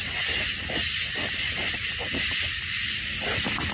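A faint, steady high hiss, with a few soft clicks near the end.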